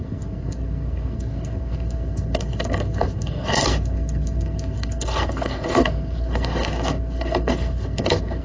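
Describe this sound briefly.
Scattered clicks and knocks as a disc is loaded into the tray of an LG slim portable DVD writer.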